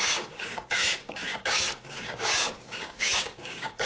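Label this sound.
hand plane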